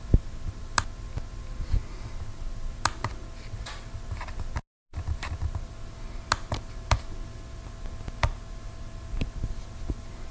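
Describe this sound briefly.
Scattered, irregular clicks of computer input at a desk, some sharper than others, over a steady faint electrical hum and a low rumble.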